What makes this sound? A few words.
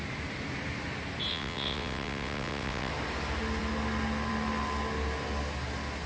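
vehicle engine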